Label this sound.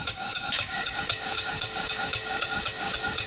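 model steam engine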